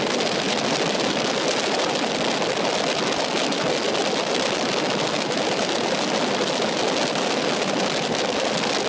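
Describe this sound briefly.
Steady rush of wind and engine noise from aboard a helicopter in flight, unchanging in level throughout.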